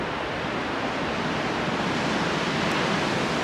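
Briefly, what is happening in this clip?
Pacific Ocean surf breaking and washing up a sand beach.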